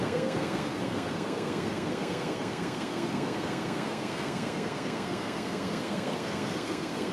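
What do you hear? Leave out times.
Steady rushing of the Rhine Falls and the churning white water in the basin below it.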